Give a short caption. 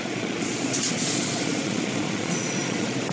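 Automatic car wash heard from inside the car: water spray and cloth brushes working over the body and windows make a steady din.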